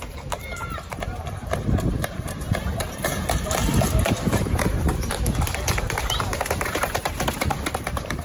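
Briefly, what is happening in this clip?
Horses' hooves clip-clopping on a tarmac road as horses trot past pulling light carts. The hoofbeats grow louder and fade as each horse passes, over the chatter of a crowd.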